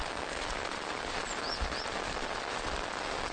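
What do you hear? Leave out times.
Heavy rain falling steadily, pattering on the street and surfaces.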